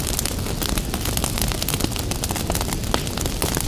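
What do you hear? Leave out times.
Crackling wood fire: a steady hiss of burning with frequent sharp crackles and pops.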